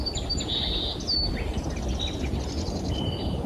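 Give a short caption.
Several songbirds singing faintly, with short overlapping phrases from different birds, over a low steady background rumble.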